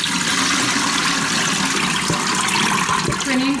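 Water running steadily from a kitchen tap as jarred grape leaves are rinsed in a metal bowl over a colander. There are two light knocks in the second half.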